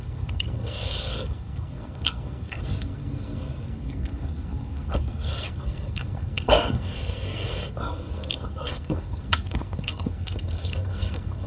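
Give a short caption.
A person chewing and biting mouthfuls of rice and smoked tuna curry eaten by hand, with scattered sharp clicks throughout.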